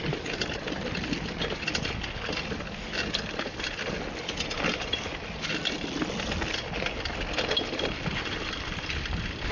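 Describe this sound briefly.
Bicycle ridden along a dirt trail: a low rumble of wind on the microphone, with rattling from the bike and several sharp knocks as it goes over bumps.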